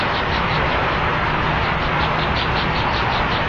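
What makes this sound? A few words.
chirping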